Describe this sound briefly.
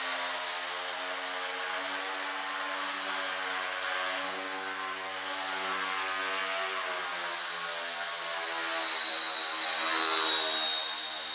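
Electric motor and propeller of a Breeze Pro FP3 indoor foam plane in flight, a steady high whine that rises and falls with the throttle.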